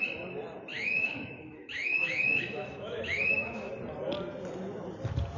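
Background voices and shouts in an indoor sports hall, with a short, high-pitched rising chirp repeating about once a second.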